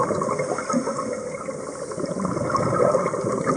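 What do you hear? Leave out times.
Scuba diver's regulator breathing underwater.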